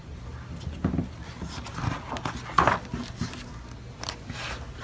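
Pages of a picture book being turned and handled: faint paper rustles and a few light taps, loudest a little before three seconds in.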